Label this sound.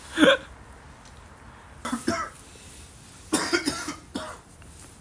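cough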